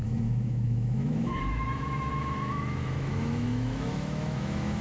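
Dodge Dart's 340 V8 revving hard in a burnout on water-soaked tyres, heard from inside the car, its pitch climbing. A high squeal from the spinning rear tyres joins about one and a half seconds in.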